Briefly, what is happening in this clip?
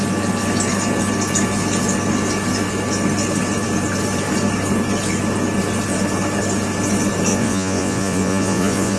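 Reef aquarium's pumps and circulating water running steadily: an even water rush over a constant low hum, with faint steady higher whines.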